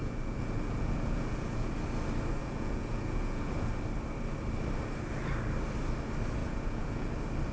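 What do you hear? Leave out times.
Kawasaki Ninja 650's parallel-twin engine running steadily on the move, mixed with wind noise from riding.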